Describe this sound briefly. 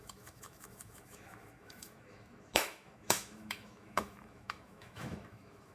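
A plastic garlic powder shaker worked over a metal bowl: a run of light, rapid ticking.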